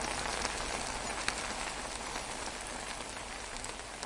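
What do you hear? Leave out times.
Rice sizzling and crackling in a wok as its last liquid cooks off over low heat.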